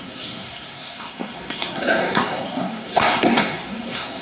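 Badminton rackets striking a shuttlecock in a doubles rally: a series of sharp pops, the loudest a quick pair about three seconds in. Spectators' voices are heard briefly in the middle.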